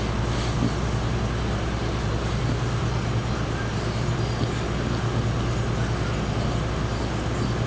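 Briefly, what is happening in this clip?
Tow truck engine running steadily.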